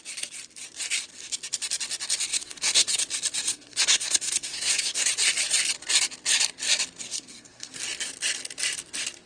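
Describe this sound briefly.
Fine sandpaper rubbed rapidly back and forth along the steel shaft of a Dowell stand fan's motor rotor: a dense scratching with a few short pauses. The shaft is being cleaned of the black, oily dust that had seized it in its bushing.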